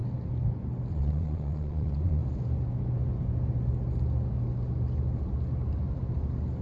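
A passing bulk carrier's engine: a steady, low drone that holds unchanged throughout.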